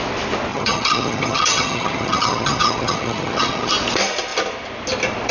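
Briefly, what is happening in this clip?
Flathead screwdriver prying and bending the sheet-metal locking tabs of an Alpine single-DIN radio sleeve held in a plastic dash mounting kit: a run of irregular metallic clicks, scrapes and knocks.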